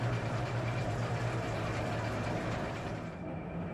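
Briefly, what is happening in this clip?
Wool picker running: its toothed rollers tearing wool while its blower drones, a loud steady machine noise with a strong low hum.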